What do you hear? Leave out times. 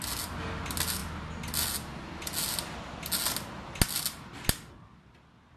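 Electric arc welding on a steel twin-outlet exhaust tip.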